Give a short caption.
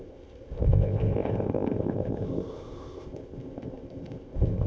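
A diver breathing underwater.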